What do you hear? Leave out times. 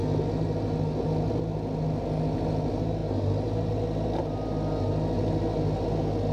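Crawler dozer's diesel engine running steadily, heard from the operator's seat, with a few brief faint high tones over it.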